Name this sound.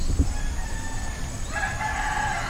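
rooster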